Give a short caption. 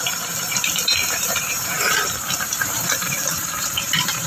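Fish broth simmering in a wok over a gas flame, with faint bubbling and small pops.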